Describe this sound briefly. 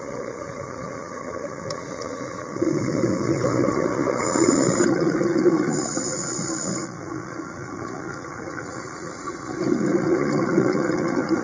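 Scuba diver breathing through a regulator underwater: short hissing inhales alternating with longer gushes of exhaled bubbles, about five breaths.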